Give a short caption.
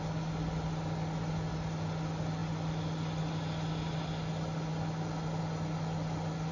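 Steady electric fan hum with a constant low drone, even and unbroken.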